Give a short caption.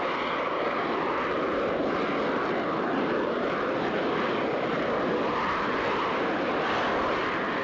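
Harrier jump jet's Rolls-Royce Pegasus turbofan running at high power as the aircraft hangs in a slow, nose-up hover.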